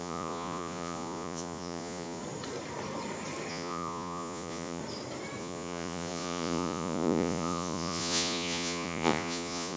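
Outdoor ambience with short, repeated bird-like chirps over a faint steady hiss of insects and background noise. A few sharp clicks stand out, the loudest one near the end.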